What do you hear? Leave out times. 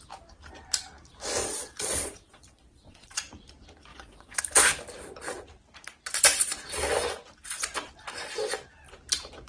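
Close-miked eating of noodle soup: metal chopsticks stirring and clinking in a glass bowl, broth splashing, and many short bursts of slurping and chewing.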